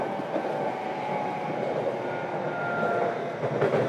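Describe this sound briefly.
Running sound inside an E233 series electric train's motor car: steady wheel-on-rail rumble with a few rail-joint clacks.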